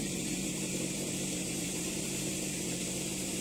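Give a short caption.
Chainsaw on an Alaskan chainsaw mill running under load as it rips a small cedar log lengthwise.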